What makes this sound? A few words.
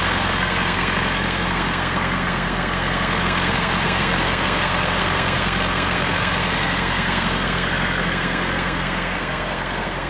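tractor engine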